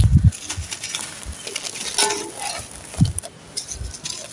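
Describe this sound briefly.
Dry, gritty red sand-cement chunks being crushed and crumbled by hand: irregular crunching and crackling as grit and dust trickle down.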